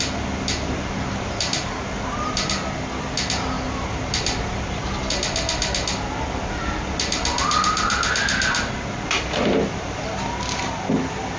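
A string of sharp clicks, some single and some in quick runs of about ten a second, with bird calls in the background, the loudest a falling call about nine seconds in.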